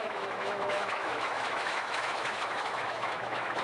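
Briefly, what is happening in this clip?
A large audience applauding steadily for the whole stretch, with a few voices faintly under the clapping. Old videotape adds a steady low hum.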